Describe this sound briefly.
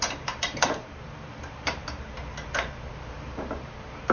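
Hand tools clinking and tapping on metal: irregular sharp metallic clicks and knocks, a dozen or so.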